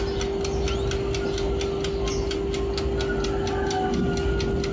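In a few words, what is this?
oven timer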